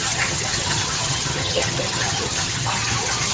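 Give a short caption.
Turkey breast sizzling on a charcoal grill over glowing natural hardwood charcoal: a steady hiss.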